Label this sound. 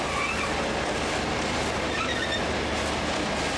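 diesel locomotive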